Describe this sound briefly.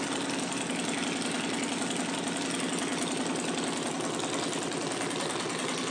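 2012 Harley-Davidson Fat Bob's 103 cubic inch air-cooled V-twin idling steadily through aftermarket Vance & Hines exhaust pipes.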